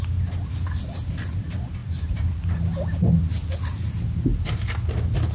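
Bobwhite quail pecking and scratching in loose hay: faint scattered ticks and rustles, with a small thump about three seconds in, over a steady low hum.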